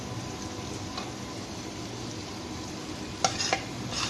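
Vegetables and shredded chicken sizzling steadily in a non-stick wok. Near the end come two light clicks as a plate of scrambled egg is tipped against the wok.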